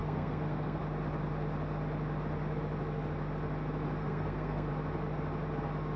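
Wood-gas-fuelled car engine of a combined heat and power unit running at a steady speed, a constant even hum with no change in pitch or level.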